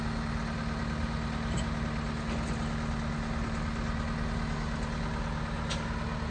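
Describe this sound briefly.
Diesel engine of a heavy road roller running at a steady speed, a constant low hum with no change in pitch or load.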